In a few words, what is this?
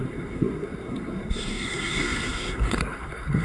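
scuba bubbles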